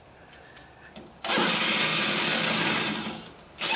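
Power drill running for about two seconds, then a short second burst near the end, drilling through the head of a pop rivet to free the fuel regulator bracket.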